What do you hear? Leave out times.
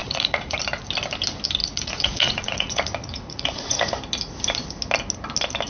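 Wire whisk stirring melting clarified butter in a stainless steel saucepan, its tines making quick, light clicks and scrapes against the metal.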